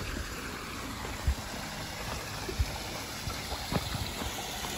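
A creek running as a steady rush of water, with three dull thumps of footsteps and phone handling on a dirt trail.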